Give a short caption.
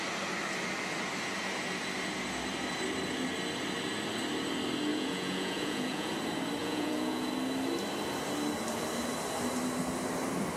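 Two electric multiple-unit trains, a Class 321 and a Class 720, running through a station.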